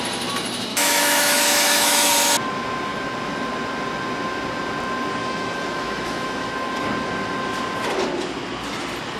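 Assembly-plant machinery running: a loud hiss for about a second and a half shortly after the start, then a steady high-pitched whine that stops about seven and a half seconds in, over constant shop-floor rumble.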